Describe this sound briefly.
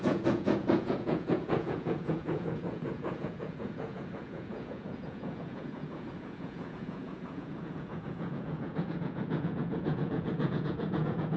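Steam tank locomotive 75 1118 (Baden class VI c, built 1921) working away under load.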